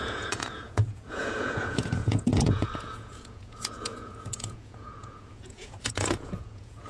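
Scattered sharp clicks and light scrapes of wire strippers and thin insulated wire being handled as the end of the wire is stripped.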